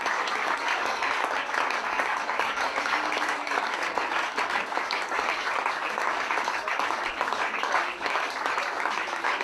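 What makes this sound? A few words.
audience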